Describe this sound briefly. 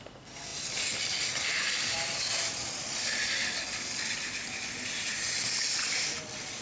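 French MF wall clock movement ticking regularly.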